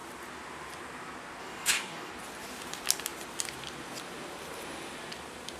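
Kitchen knife cutting through a Basque burnt cheesecake and working against the parchment paper under it: one louder scrape about one and a half seconds in, then scattered light clicks and crackles as the slice is eased away, over a steady hiss.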